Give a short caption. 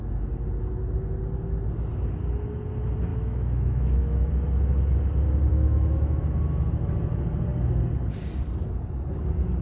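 Steady road and engine rumble of a moving road vehicle, heard from inside the cabin.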